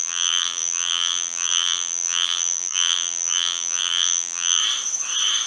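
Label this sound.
frogs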